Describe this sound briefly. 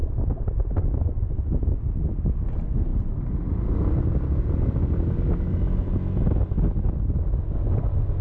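Heavy wind buffeting on the microphone while riding the Kymco Xciting 250i scooter, with its single-cylinder four-stroke engine running steadily underneath.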